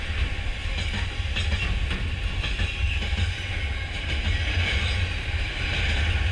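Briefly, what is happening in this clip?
A diesel-hauled freight train of box wagons rolling past close by.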